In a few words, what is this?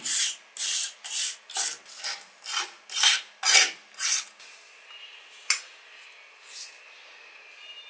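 brush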